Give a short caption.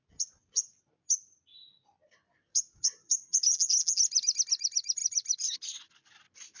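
Male olive-backed sunbird calling a challenge at a rival.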